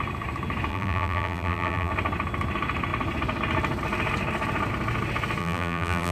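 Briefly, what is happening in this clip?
Electric RV awning motor running steadily as it extends the awning, with a steady whine.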